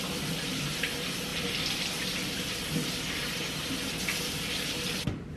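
Kitchen faucet running, with celery stalks rinsed under the stream. The water comes on right at the start and is shut off suddenly near the end.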